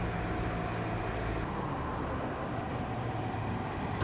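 Steady vehicle engine and road noise, its tone changing abruptly about one and a half seconds in, with a short knock near the end.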